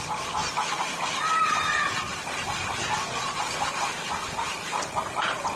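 A short animal call about one and a half seconds in, faint against a steady background with light ticking, and a single sharp click near the end.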